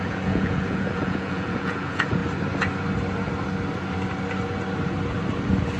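A steady low mechanical hum of running machinery, with a few short light clicks a little past two and three seconds in.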